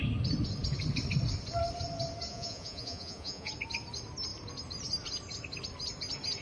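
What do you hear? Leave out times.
Birds chirping and calling.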